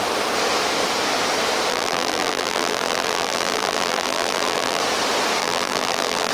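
Rushing water, a loud, steady, even hiss with no change in level.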